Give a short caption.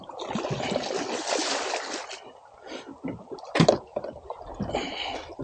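Water splashing and sloshing against a boat's hull as a hooked bull redfish thrashes at the surface beside it.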